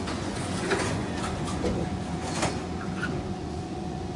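Kawasaki C151 train's saloon doors sliding shut, a series of clunks and knocks as they close, the sharpest near the middle, over the train's steady rumble; a faint steady tone comes in partway through.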